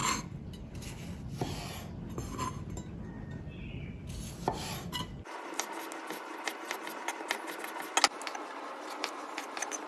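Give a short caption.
A chef's knife cutting through tomatoes on a wooden cutting board.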